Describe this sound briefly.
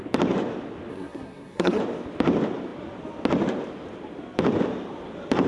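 6-inch water ballet firework shells going off on water.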